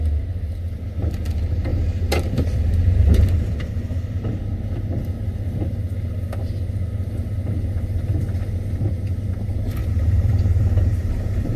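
A 1996 Chevy's engine running just after being started, heard from inside the vehicle. Its low hum swells louder briefly about three seconds in and again near the end.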